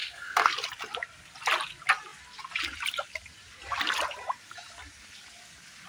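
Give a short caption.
Shallow rainwater pooled on a flat roof splashing and sloshing as a foot in a rubber flip-flop sweeps through it to push the water off.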